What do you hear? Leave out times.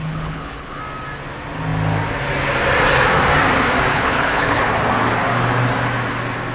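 Road traffic through an open door: a vehicle passing.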